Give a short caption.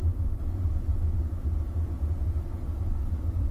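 Opel Insignia GSi Sports Tourer driving.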